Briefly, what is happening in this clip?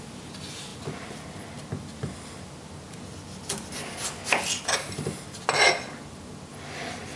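Kitchen knife cutting the ends off small raw potatoes on a wooden chopping board.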